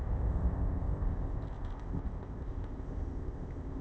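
Steady noise inside a stationary car's cabin, with a deep rumble that eases about one and a half seconds in.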